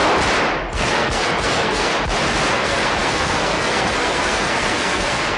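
Automatic gunfire from Guardia Civil submachine guns fired inside a large parliament chamber. It is a dense, unbroken clatter that fills the hall and stops abruptly near the end.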